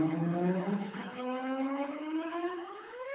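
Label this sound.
bowed strings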